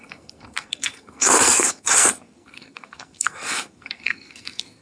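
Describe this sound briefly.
A person eating jjajangmyeon (noodles in black bean sauce) close to the microphone.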